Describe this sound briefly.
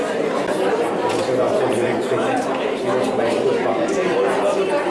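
Several people's voices talking over one another in a crowded room, a steady chatter with no single voice standing out.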